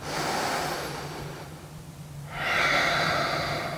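A man breathing audibly during a held stretch: two long breaths, a softer one near the start and a louder one from about halfway through.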